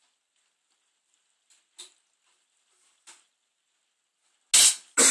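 Carry-case clasps on a wooden vacuum-forming sheet frame being snapped shut to clamp the plastic sheet between the frame halves: two loud, sharp snaps about half a second apart near the end, after a few faint light clicks of handling.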